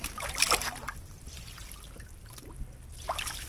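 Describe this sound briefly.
Water trickling and splashing around a wire-mesh shrimp trap as it is moved through shallow water.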